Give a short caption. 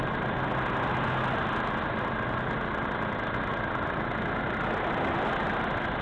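A vehicle engine idling steadily at a standstill, a loud, even rumble with no change in pace.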